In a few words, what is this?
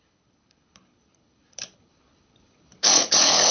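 air chisel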